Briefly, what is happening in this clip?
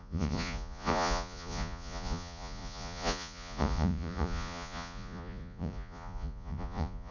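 Foil-wrapped trading card packs crinkling and rustling as they are lifted out of a cardboard hobby box and stacked by hand, in uneven spells with short pauses.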